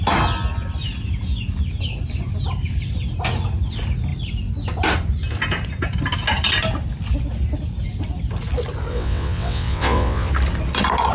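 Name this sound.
chicken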